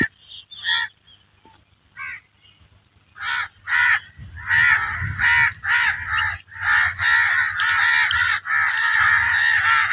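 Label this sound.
crow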